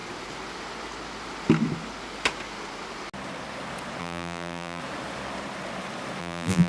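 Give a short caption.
Steady rush of running water with scattered sharp knocks and clicks.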